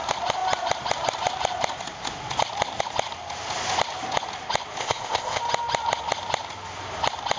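Airsoft guns firing: a running, irregular string of sharp snaps and BB hits, several a second.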